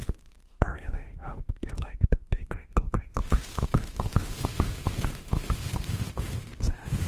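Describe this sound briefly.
Thin clear plastic bag crinkled and crumpled between the hands right at a microphone.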